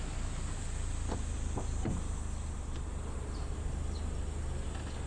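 A car's rear door is unlatched and swung open, giving a few short clicks about a second and a half to one and a half seconds in. Underneath runs a steady low rumble and a thin, steady high-pitched insect buzz.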